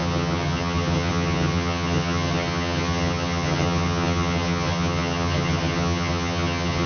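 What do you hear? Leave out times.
Helicopter heard from inside the cabin in flight: a steady, loud drone of turbine and rotor with a low hum under a wide hiss.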